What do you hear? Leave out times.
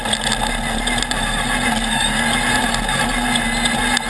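Off-road race buggy's engine running hard, heard from on board, its note stepping up and down a few times as it changes speed. Steady clatter and knocks from the chassis and tyres on the rough gravel track run underneath.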